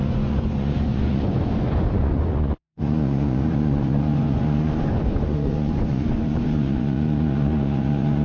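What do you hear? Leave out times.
Motorboat engine running steadily at speed, a constant drone under wind buffeting the microphone and rushing water.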